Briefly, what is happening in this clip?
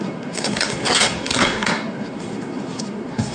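Duct tape and a craft knife handled on a plastic cutting mat.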